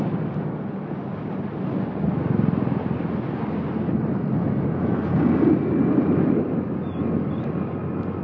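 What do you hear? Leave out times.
Motorcycle on the move: the engine running under a steady rush of wind and road noise on the microphone.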